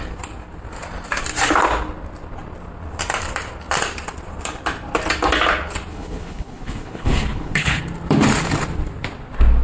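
Ice cubes and a plastic blender jar being handled: irregular clicks, cracks and clatter, with a dull thump near the end. The blender motor is not running.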